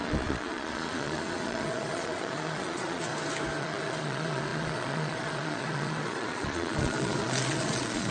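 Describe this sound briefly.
Shark DuoClean upright vacuum running steadily with its brushroll on a rug, sucking up confetti and glitter, with a few sharp clicks and crackles as bits of debris are pulled in.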